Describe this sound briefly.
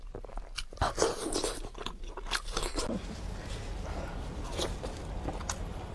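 Close-miked mouth sounds of eating chili-oil-sauced lamb intestines: separate wet, chewy bites and chewing.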